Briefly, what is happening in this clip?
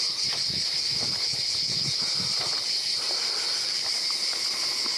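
A chorus of cicadas buzzing steadily at a high pitch, with the walker's footsteps on a dry dirt path underneath.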